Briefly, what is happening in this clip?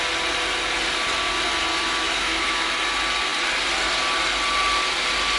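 iRobot Roomba 580 robot vacuum running across a parquet floor: a steady whir from its vacuum motor and brushes, with a few steady whining tones over it.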